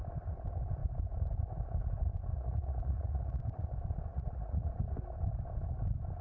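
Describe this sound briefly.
Steady, muffled low rumble of stream water flowing over a gravel bed, heard through a camera submerged in an underwater housing.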